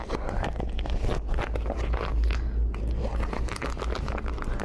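A plastic snack pouch crinkling and crackling in the hands as it is torn open, a dense run of sharp crackles.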